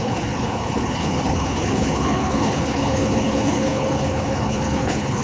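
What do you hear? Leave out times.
Alsthom diesel locomotive's engine working under power as it hauls the train, heard from just behind the locomotive over the running noise of wheels on rail.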